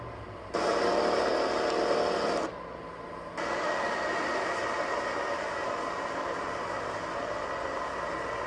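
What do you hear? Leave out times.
Motorcycle engines on the soundtrack of a Harley-Davidson promotional video, played through a conference room's speakers.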